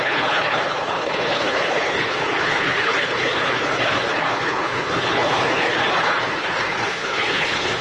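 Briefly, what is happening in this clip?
Boeing 777-300ER's GE90-115B turbofan engines running at taxi power as the airliner rolls slowly past at close range: a steady jet rush with a faint high whine.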